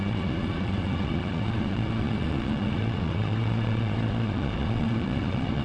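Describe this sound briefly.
Hagie STS 12 self-propelled applicator running steadily through the field: the diesel engine drones and the Montag air-delivery system blows the nitrogen out along the boom.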